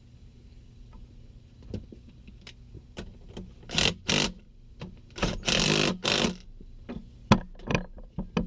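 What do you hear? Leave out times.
A few metal clicks and clinks as brackets are fitted to a GM power steering pump, under a steady low hum.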